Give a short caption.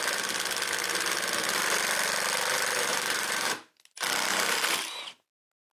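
Milwaukee cordless impact driver hammering a pocket hole screw into oak.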